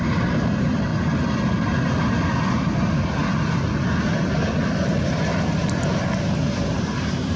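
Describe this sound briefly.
Airbus A319 airliner's jet engines on final approach to landing: a steady loud roar with a high thin whine running through it.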